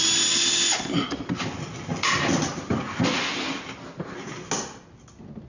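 A small electric ratchet-style driver spins for about a second with a slightly rising whine, backing a T20 screw out of a car's plastic underbody belly pan. Lighter clicks and rattles of tool and fastener handling follow.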